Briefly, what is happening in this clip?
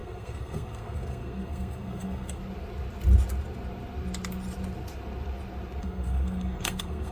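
Handling noise from a Samsung Galaxy Tab A tablet being worked on with gloved hands: scattered small clicks and scratches of plastic frame and flex cables, with a few louder knocks on the work surface, over a low steady hum.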